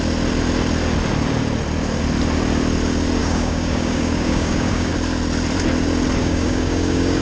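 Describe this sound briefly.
KTM 500 EXC's single-cylinder four-stroke engine running under way, its note shifting with throttle and gear.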